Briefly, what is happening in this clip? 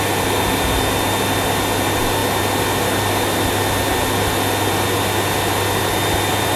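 Vacuum cleaner motor running.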